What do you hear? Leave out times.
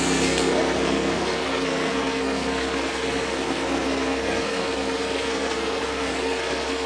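Steady drone of a running motor with several held tones, unchanging throughout.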